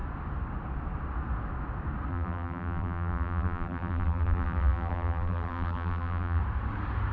At the highway A40 that runs though the city and here into a tunnel. The sound of traffic passing by on a mild windy and sunny spring evening.
An der Autobagn A 40 die durch die Stadt und hier in einen Tunnel führt. Der Klang des vorbeirauschenden Verkehrs an einem leicht windigem, sonnigem Frühlingsabend.
Projekt - Stadtklang//: Hörorte - topographic field recordings and social ambiences
Germany